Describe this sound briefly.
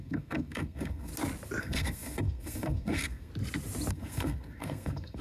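Screwdriver clicking and scraping against the jammed boot lock latch of a VW Passat B8, levering at the latch hook to push it back. The clicks come irregularly, with no steady rhythm.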